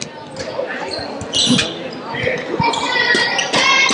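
Handball bouncing and thudding on the sports hall floor as play restarts, with scattered short knocks and footfalls, a brief squeak-like burst about one and a half seconds in, and faint voices near the end.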